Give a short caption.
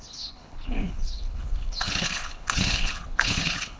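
The recoil pull-starter of an engine-powered sprayer being yanked over and over, in three bursts of about five quick strokes each, without the engine catching: it is hard to start. Faint high chirps run on underneath.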